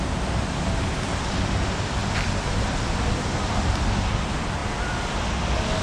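Wind buffeting the camera microphone: a steady rushing noise with an uneven rumble underneath.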